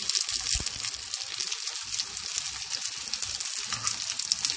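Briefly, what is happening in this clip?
Battered zucchini slices frying in oil in a pan: a steady crackling sizzle.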